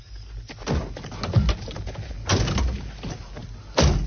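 Several dull thunks and knocks, the loudest one near the end, over a low steady hum.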